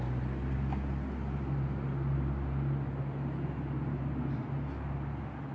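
Low, steady rumble of a military jet, growing louder at the start and holding.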